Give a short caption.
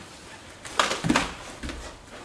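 Sharp slaps and thuds of kenpo strikes and a takedown performed on a padded mat.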